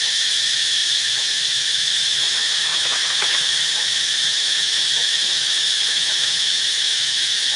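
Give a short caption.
Steady, high-pitched drone of an insect chorus, with a few faint short sounds now and then.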